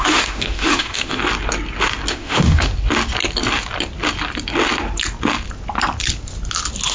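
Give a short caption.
Close-miked biting, crunching and chewing of a flaky, caramelized kouign-amann pastry: a dense run of crisp crackles, with louder clusters of crunching now and then.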